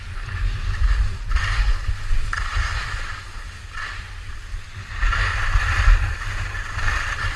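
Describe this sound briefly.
Skis carving on packed snow.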